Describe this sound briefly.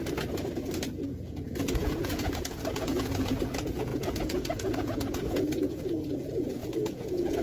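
A flock of Pakistani and Indian high flyer pigeons cooing together: a steady, overlapping chorus of low coos with no pause.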